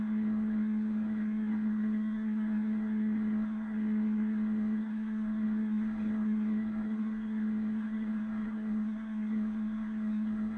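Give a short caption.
Heavy-duty wrecker's engine running at a steady pitch, a strong low hum.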